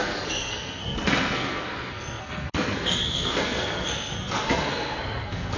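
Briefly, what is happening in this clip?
A squash rally.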